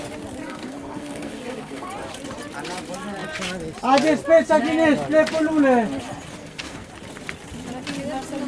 Bazar, Tirana, Albanien - Man selling plants at bazar
Following a man with a trolley who is trying to sell plants at the bazar. XY.